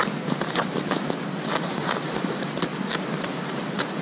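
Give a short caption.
Feathers being pulled by hand from a ptarmigan: a run of quick, irregular soft ticks and small rips.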